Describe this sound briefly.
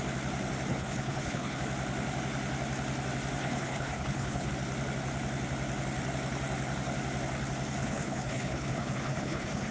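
An engine running steadily.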